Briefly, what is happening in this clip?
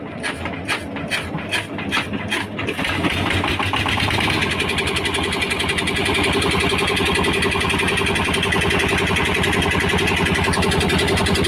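Boat engine starting up.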